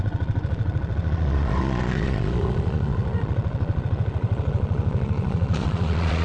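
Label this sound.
motorcycle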